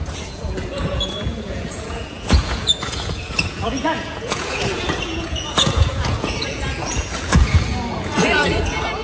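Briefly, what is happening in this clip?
Badminton rally.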